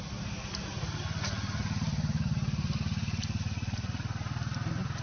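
A small engine running steadily, a low, rapid throbbing that grows a little louder about a second in, with a few faint sharp clicks over it.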